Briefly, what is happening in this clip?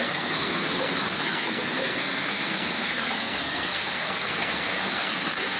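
Heavy rain falling steadily, a dense even hiss, with runoff water streaming over muddy ground.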